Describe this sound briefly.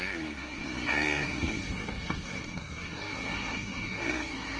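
Yamaha dirt bike engine revving up and falling back again and again as the rider accelerates and rolls off the throttle on a dirt trail, with scattered short clatters underneath.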